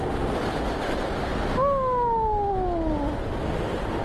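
Steady rushing wind and road noise from travelling in a moving vehicle. About two seconds in, one tone slides downward in pitch for about a second and a half.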